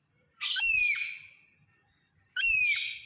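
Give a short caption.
Parrots calling.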